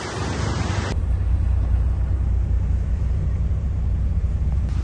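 Wind and water rush past a motor boat. About a second in, a sudden cut leaves only the boat's engine, a steady low rumble.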